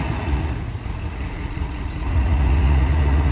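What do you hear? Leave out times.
Ford pickup truck's engine working under throttle as the truck reverses through snow.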